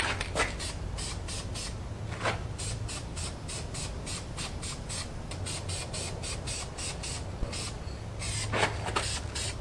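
Aerosol spray paint can (rattle can) hissing in quick short bursts, about three a second.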